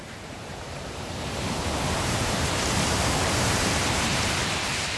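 Ocean surf: the rush of a wave swelling up over a couple of seconds, then fading away near the end.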